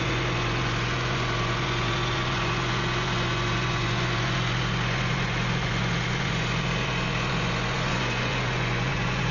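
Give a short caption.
John Deere 410 backhoe's engine idling steadily, run to warm up and charge the battery after sitting unused for about a month and a half.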